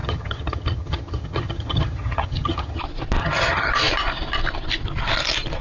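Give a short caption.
Close-miked eating sounds: slurping and wet chewing of instant fried noodles, with crunchy bites and scattered sharp clicks.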